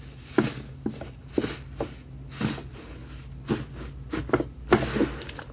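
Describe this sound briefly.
Hands squeezing, stretching and kneading fluffy slime: dense, irregular crackling and popping as air pockets burst.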